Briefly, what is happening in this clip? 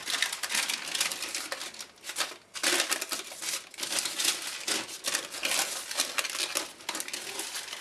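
Sheet of baking parchment rustling and crinkling as it is handled and peeled away from a layer of butter on dough, in quick irregular crackles.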